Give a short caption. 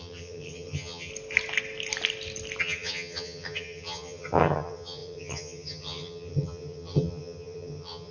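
Cat lapping water from a stainless steel bowl: quick, faint wet ticks and drips.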